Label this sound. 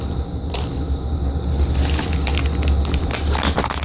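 plastic wrapper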